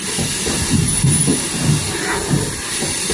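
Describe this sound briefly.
Richpeace automatic foldable KN95 mask production line running.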